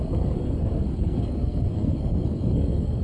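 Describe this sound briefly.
Wind buffeting the microphone: a loud, irregular low rumble with no clear tone in it.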